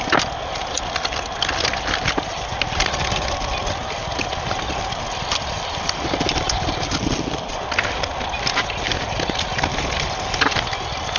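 Scattered light clicks and taps of a screwdriver and small screws working on a cassette deck's circuit-board panel as it is unscrewed and handled, with two sharp, louder clicks near the end.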